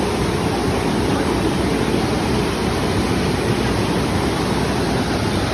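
Waterfall and its stream rushing, a loud, steady noise of falling water that is heaviest in the low range.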